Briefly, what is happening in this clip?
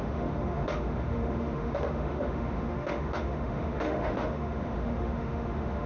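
Metal heat-lamp reflector being handled and wiped with a rag.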